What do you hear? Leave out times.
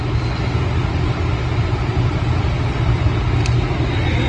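A steady low rumble with a few faint clicks.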